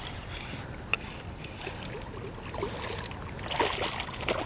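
A hooked fish splashing and thrashing at the water's surface as it is reeled in to the dock, the splashing loudest from just before four seconds in. A single sharp click about a second in.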